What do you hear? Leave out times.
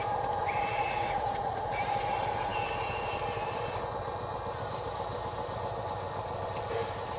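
Small electric motors of a Huina 580 RC excavator whirring steadily as it digs and loads sand.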